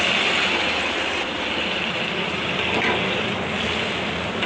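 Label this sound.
sizzling pan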